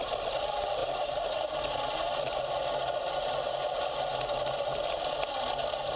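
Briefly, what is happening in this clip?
Motorised off-road skate running over a dirt track, heard from a camera on its frame: a steady motor drone mixed with rattling and scraping from the chassis and wheels.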